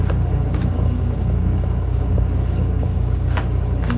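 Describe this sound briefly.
Tarot cards being picked from a spread on a cloth-covered table: a few soft, scattered clicks and taps of card on card, over a steady low hum.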